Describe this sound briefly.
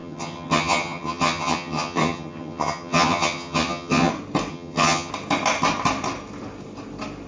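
Popcorn kernels popping in the stainless-steel kettle of a tabletop theatre-style popcorn machine.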